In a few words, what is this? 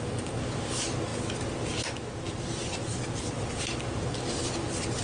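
playing cards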